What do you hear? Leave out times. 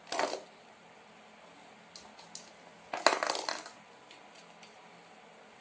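A blue plastic basket and a plastic ball clattering as kittens paw at the ball and climb onto the basket, rocking it against the floor: three short rattles.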